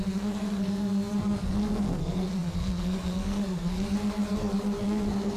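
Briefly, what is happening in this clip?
Quadcopter drone's propellers humming loudly and steadily, with a thin high motor whine, the pitch wavering a little as it flies.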